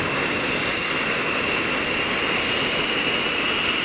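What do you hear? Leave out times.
Military jet engines at taxi power: an F-16's engine runs with a steady high whine over a rushing roar.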